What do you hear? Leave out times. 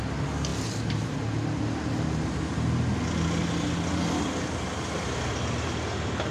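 Road traffic going by, a steady rumble that swells and fades as vehicles pass.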